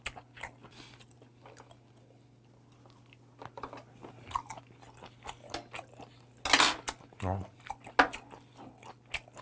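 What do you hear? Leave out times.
Close-miked chewing of boiled white whelk meat: wet mouth sounds and sharp smacks and clicks, scattered and uneven, over a steady low hum.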